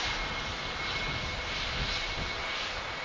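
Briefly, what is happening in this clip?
Boeing 767 jet airliner engines at takeoff power on the runway.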